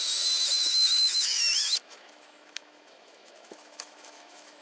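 Battery-powered chainsaw's electric motor running at high speed for about two seconds: a high-pitched whine with a hiss, steady at first, then dipping in pitch just before it stops abruptly.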